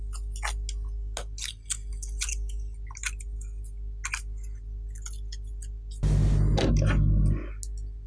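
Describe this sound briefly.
Plastic slime containers and lids clicking and tapping as hands pick them up and set them down.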